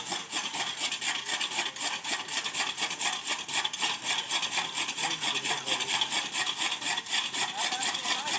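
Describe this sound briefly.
Camel-powered chaff cutter (toka machine) running.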